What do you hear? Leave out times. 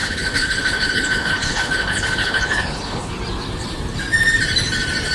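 Birds calling.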